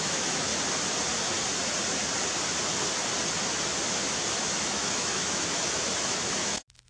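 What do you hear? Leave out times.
Waterfall pouring over rock ledges into a pool.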